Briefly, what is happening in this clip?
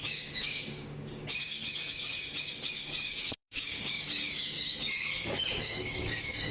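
A flock of caged parrots, ring-necked parakeets among them, squawking and screeching nonstop.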